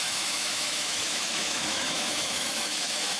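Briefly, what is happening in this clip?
1881 Baldwin steam locomotive No. 340 hissing steadily as steam escapes low at the front, by its cylinders.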